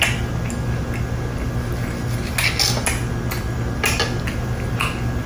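Steel fork and knife clicking and scraping against a ceramic plate while pieces of steak are cut and picked up: a handful of short sharp clicks, bunched about two and a half seconds in, over a low steady hum.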